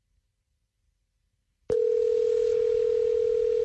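Telephone ringback tone on an outgoing call: one steady two-second ring that starts about two seconds in and cuts off just before the end, the line still ringing unanswered.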